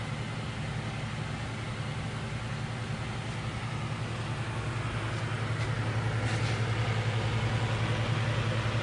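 Wood lathe running with a bowl spinning on its chuck: a steady low motor hum under a hiss. It grows slightly louder and stops abruptly near the end.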